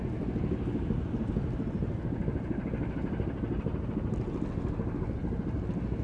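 Wind buffeting the camera microphone: a loud, steady low rumble with ragged swells.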